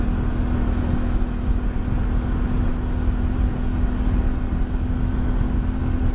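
Honda Varadero 125's V-twin engine running at steady revs while the motorcycle cruises, its note holding one even pitch, under a heavy low wind rumble on the microphone.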